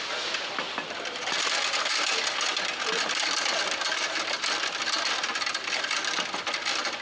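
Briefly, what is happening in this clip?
Foosball being played on a Bonzini table: rapid clacks and knocks of the ball against the figures and walls and of the rods and handles rattling, coming in dense flurries.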